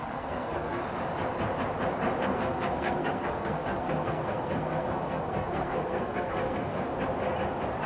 Sound effects > Other mechanisms, engines, machines
A historic steam train chugs by slowly pulling some holiday tourists. A couple of short toots of the whistle as it heads off into the distance.
train, railroad, steam-train, locomotive, steam, historic